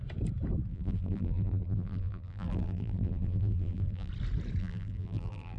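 Scattered knocks and clatter of a landing net and fishing rod being handled against a kayak, over the low rumble of wind on the microphone.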